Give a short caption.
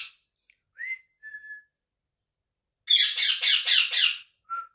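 Indian ringneck parakeet calling in three loud bursts of rapid repeated notes, with a few short whistled notes between and after them.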